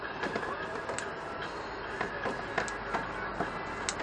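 Irregular light metallic clicks and knocks as parts of a steel go-kart frame's front steering are handled and fitted, with one sharper knock near the end, over a steady background noise.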